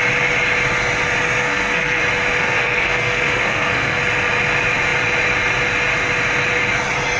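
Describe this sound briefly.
Handheld gas torch on a yellow fuel cylinder burning with a steady hissing flame, heating copper pipe for brazing, over a steady hum.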